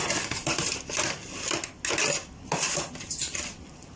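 Disposable aluminium foil baking tray crinkling and scraping in short, irregular bursts as it is handled, fading out near the end.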